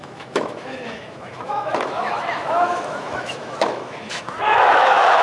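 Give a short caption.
Tennis ball struck by rackets during a point on a clay court.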